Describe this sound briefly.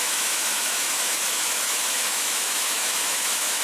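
Waterfall rushing down a narrow rock chute, a steady full rush of water.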